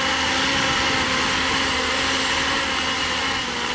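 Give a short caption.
John Deere tractor's diesel engine running steadily under load while pulling a disc harrow through soil.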